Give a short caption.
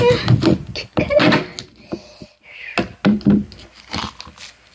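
Plastic popsicle wrapper crinkling and tearing as it is handled and cut at with a knife, with scattered knocks and scrapes.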